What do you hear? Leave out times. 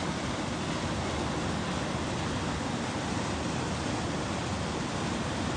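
Steady rush of creek water pouring into a rock pool, a dense even hiss that does not let up.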